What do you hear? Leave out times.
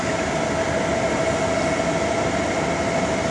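CNC gantry cutting machine at work over steel plate: a steady hiss with a constant whine underneath. A few short metallic clicks break in.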